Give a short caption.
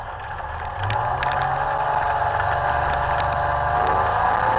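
Rotax 582 two-stroke engine of a Chinook ultralight running at low power while the aircraft taxis.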